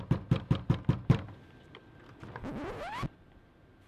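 A fist knocking rapidly on a door, about eight knocks in just over a second, then a short rising squeak as the door swings open, cut off sharply.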